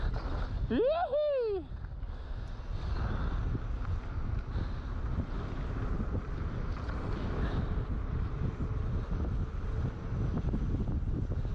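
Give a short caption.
Mountain bike ridden fast downhill: heavy wind buffeting on the camera microphone over the rumble and rattle of tyres on dirt and gravel.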